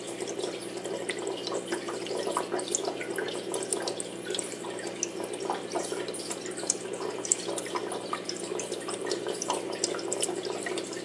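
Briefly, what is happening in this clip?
Aquarium water trickling and dripping, with many small irregular drips over a steady low hum.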